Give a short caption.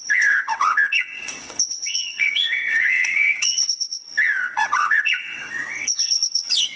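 White-rumped shama (murai batu) singing continuously: a rapid, varied run of whistles, glides and trills, broken by short pauses.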